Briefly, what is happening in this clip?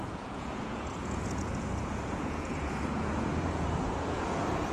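Four-engine turboprop transport, a Lockheed C-130 Hercules, approaching low with gear down, its propeller and engine drone growing steadily louder over the steady noise of road traffic.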